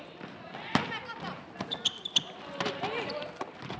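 A basketball game on a wooden court: the ball bouncing and knocking, with a sharp knock about a second in, while girls' voices call out around the court.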